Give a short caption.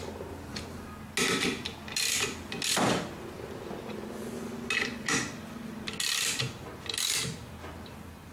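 Hand socket ratchet clicking in short strokes, about two dozen quick bursts in loose groups, as the clutch pressure-plate bolts are run down a little at a time before torquing.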